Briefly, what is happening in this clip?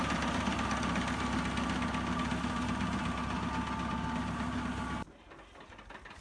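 Tractor engine running steadily as its mounted reaper cuts through standing wheat.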